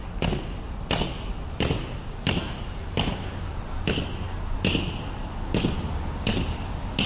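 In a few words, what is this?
footsteps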